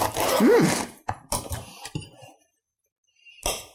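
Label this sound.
bread knife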